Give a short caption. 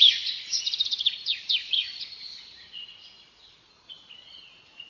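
A songbird singing.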